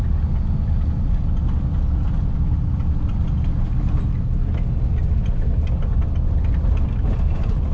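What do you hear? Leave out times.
A vehicle's engine and running noise with a heavy, steady low rumble.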